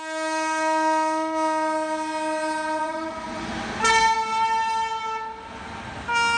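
Horn of an Indian Railways electric locomotive: a long low note, then a longer higher note, then a short higher blast near the end. The rumble of the locomotive rolling past lies underneath.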